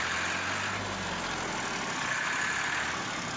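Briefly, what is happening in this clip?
1989 Ford 3910 Series II farm tractor's engine running as the tractor drives around, its note rising and falling.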